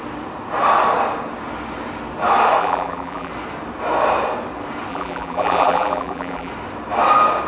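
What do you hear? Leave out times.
A man blowing up a large latex balloon by mouth.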